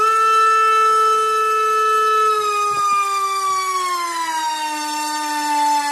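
Racerstar BR2205S 2300KV brushless motor driving a DALPROP T5046 three-blade 5-inch propeller on 4S: it finishes a fast spin-up at the very start into a loud, steady, high whine at full thrust, then slides down in pitch about three to five seconds in as it slows and the thrust falls, holding a lower whine to the end.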